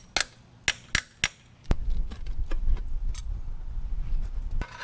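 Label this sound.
hand tools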